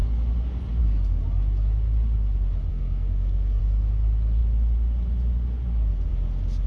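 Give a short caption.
Scania N270UB OmniCity bus's five-cylinder diesel engine and drivetrain running under way, a steady deep rumble heard from inside the passenger saloon.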